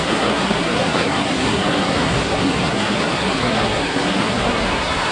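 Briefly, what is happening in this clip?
Waterfall in spate, swollen with rain: muddy water rushing over rock ledges and down a rocky stream bed, a steady, unbroken rush of noise.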